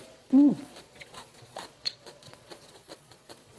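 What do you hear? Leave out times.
Close-miked hand-eating sounds: fingers picking at sambal in a stone mortar and pressing rice and noodles on a banana leaf, with many small wet clicks and crackles.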